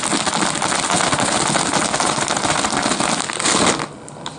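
Gallon zip-top plastic bag crinkling and rustling rapidly as chicken wings are shaken inside it in seasoned flour, stopping about four seconds in.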